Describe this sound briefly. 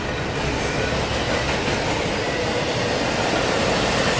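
Double-stack intermodal container cars rolling past close by: a loud, steady rumble of steel wheels on rail with clickety-clack over the rail joints, and thin squealing tones from the wheels coming and going.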